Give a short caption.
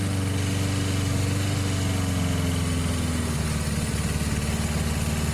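Briggs & Stratton single-cylinder four-stroke lawnmower engine running steadily through a long warm-up run.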